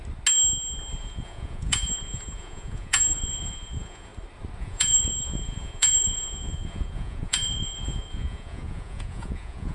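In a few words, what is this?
microwave timer bell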